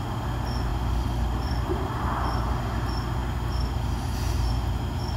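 A cricket chirping faintly and steadily, short high chirps evenly spaced about three every two seconds, over a low background hum.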